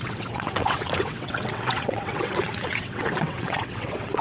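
Legs and hands working through thick wet mud and shallow water, with irregular squelches and small splashes, as people wade and grope for fish in a drained pond bed.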